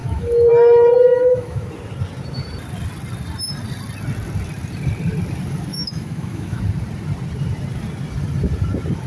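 A vehicle horn sounds once, loud and steady for about a second, over the low running of motorbike and scooter engines in slow, dense road traffic.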